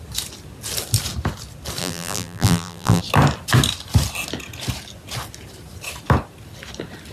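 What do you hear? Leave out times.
Satin ribbon rustling and crinkling as hands pull and shape the loops of a bow.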